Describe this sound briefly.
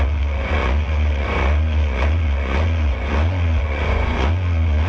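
1972 BMW R75/5 racing motorcycle's 750 cc air-cooled flat-twin engine at racing speed, heard from the bike itself.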